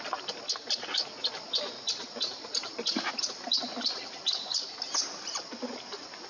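Newborn macaque crying: a quick run of short, high-pitched squeaks, about three a second, with a couple of longer rising-and-falling squeals near the end.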